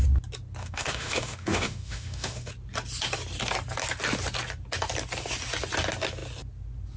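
Paper receipts crinkling and rustling as they are handled and sorted on a desk, in a string of irregular crackles that stop near the end.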